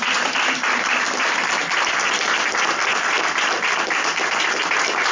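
Audience applauding, a dense steady clapping that starts suddenly and eases off after about five and a half seconds.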